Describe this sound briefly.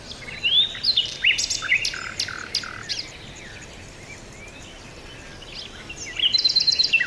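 Songbirds singing.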